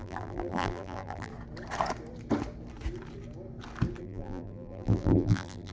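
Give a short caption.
Foil-wrapped trading card packs and their cardboard boxes being handled: irregular crinkling of foil wrappers and sharp clicks and taps as packs are pulled out of the boxes and stacked, over a steady low hum.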